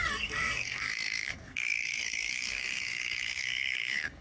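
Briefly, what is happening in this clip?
Dolphin whistles.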